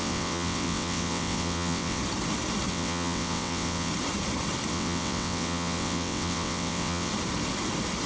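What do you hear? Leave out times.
Water splashing steadily onto the surface of a garden lily pond, an even rushing hiss with a low steady hum underneath.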